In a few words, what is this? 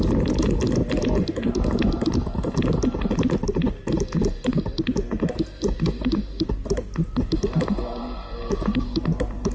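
clicking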